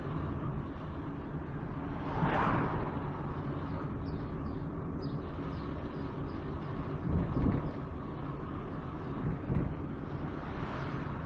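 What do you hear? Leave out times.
Car driving slowly: a steady engine hum and tyre noise, heard from inside the car.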